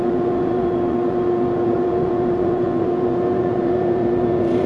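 Powermatic 2244 drum sander running with its drum and conveyor on, along with the dust collection: a steady hum with a held whine over an even hiss. A higher hiss joins about four and a half seconds in.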